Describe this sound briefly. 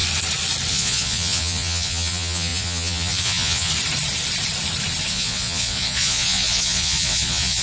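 Dal vada (lentil fritters) frying in hot oil in a kadai.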